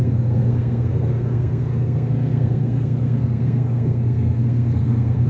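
Steady low background hum, even and unbroken.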